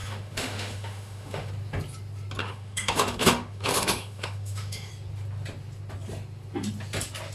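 Forks clinking and scraping on dinner plates during a meal, with the loudest clinks about two and a half to three and a half seconds in, over a steady low hum.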